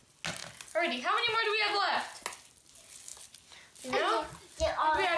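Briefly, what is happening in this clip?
Voices talking in short phrases that the recogniser did not catch, a young child's among them. Under them is a soft wet squishing of hands kneading and digging through slime.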